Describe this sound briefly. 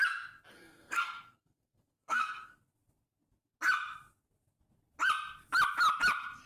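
Yorkshire terrier barking at its new dog bed in short, high-pitched yaps, about twenty of them in irregular bursts, some in quick runs of three or four.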